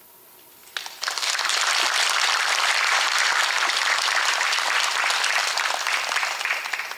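Audience applauding: dense clapping starts about half a second in, holds steady for around six seconds, then stops abruptly near the end.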